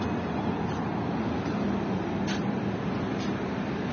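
Steady traffic noise of cars in a busy car park. Short soft hisses come through it about once a second.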